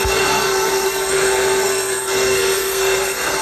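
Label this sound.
pressure washer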